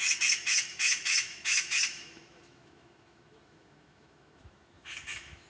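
A bird giving loud, harsh calls: a quick run of about seven in the first two seconds, then a short pair near the end.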